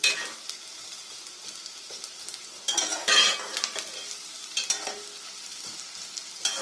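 Sliced onions sizzling as they fry in a metal pot over a high flame, stirred with a metal spatula that scrapes the pot in a few strokes, the loudest about two and a half seconds in and again near the end.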